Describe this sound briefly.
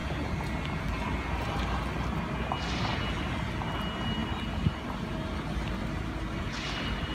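Steady outdoor city background: a low rumble of traffic.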